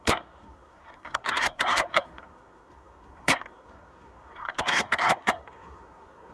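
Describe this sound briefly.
Airsoft gunfire exchanged in a firefight.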